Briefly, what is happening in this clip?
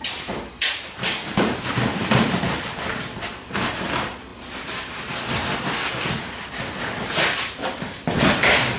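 Irregular knocks, scrapes and cloth rustling from a person moving about and settling onto a reclining office chair, with the chair shifting and creaking under him.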